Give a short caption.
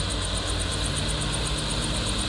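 Heavy diesel engines of an excavator and a dump truck running steadily.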